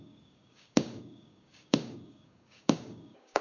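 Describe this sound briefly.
Rubber mallet striking a car windshield again and again.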